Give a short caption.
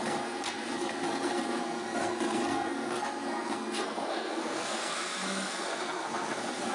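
Industrial paper-trimming machinery running with a steady, many-toned hum. Frequent sharp knocks and clatters come from stacks of paper and a metal guide bar being pushed about on the machine's table.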